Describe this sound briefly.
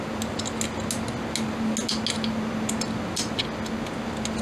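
Light clicks and ticks of small parts and screws being handled as an Area 419 Arca rail adapter is fitted onto an Atlas bipod.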